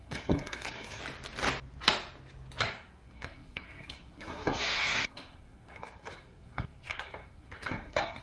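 Apple Watch packaging being handled and opened: plastic wrap crinkling and the cardboard box knocking, clicking and sliding in short bursts, with a louder scrape lasting about a second midway.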